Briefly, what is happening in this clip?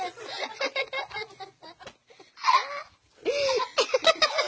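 People laughing hard in choppy, repeated bursts, with brief pauses.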